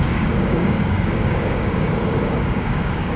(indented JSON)
{
  "title": "berlin: weigandufer - A100 - bauabschnitt 16 / federal motorway 100 - construction section 16: combined heat and power plant",
  "date": "2014-01-22 17:35:00",
  "description": "steam exhaust of the combined heat and power plant\nthe motorway will pass about 350 m east of this place\nthe federal motorway 100 connects now the districts berlin mitte, charlottenburg-wilmersdorf, tempelhof-schöneberg and neukölln. the new section 16 shall link interchange neukölln with treptow and later with friedrichshain (section 17). the widening began in 2013 (originally planned for 2011) and shall be finished in 2017.\nsonic exploration of areas affected by the planned federal motorway a100, berlin.\njanuary 22, 2014",
  "latitude": "52.48",
  "longitude": "13.45",
  "timezone": "Europe/Berlin"
}